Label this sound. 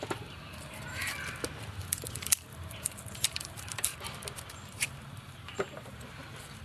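fire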